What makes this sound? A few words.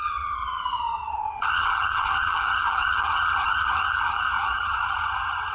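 siren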